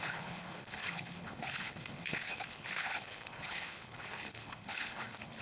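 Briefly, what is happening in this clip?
Hands squishing and rubbing masala-coated fish pieces in a steel bowl: a long run of short, wet squelches.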